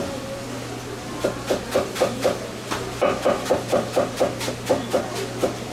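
Knife chopping on a wooden cutting board, a quick run of sharp strokes about four a second, starting about a second in.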